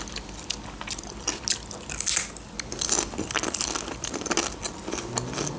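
Close-up crunching and chewing of a long, thin crisp: a bite near the start, then a run of short, dry crackles as it is chewed. The loudest crunch comes a little under two and a half seconds in.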